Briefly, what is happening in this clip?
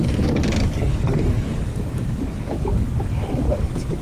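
Wind buffeting the microphone aboard a boat at sea, a dense uneven low rumble.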